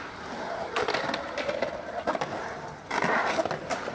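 Skateboard wheels rolling and carving across a smooth concrete bowl, with several sharp knocks from the board; the rolling gets louder for a moment about three seconds in.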